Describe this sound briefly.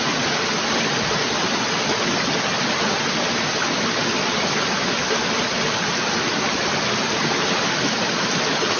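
Waterfall pouring down a rock face onto boulders: a steady, even rush of water.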